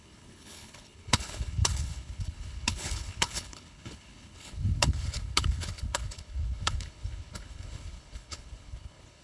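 Hand hoe chopping into soil and cassava roots: an irregular run of sharp cracks with dull thuds, in two bouts of blows.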